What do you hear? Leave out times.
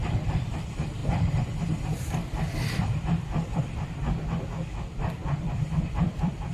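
Small saddle-tank steam locomotive working away under power, chuffing with regular exhaust beats over a low rumble and hiss of steam.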